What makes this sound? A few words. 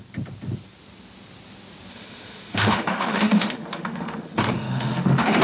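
inkjet printer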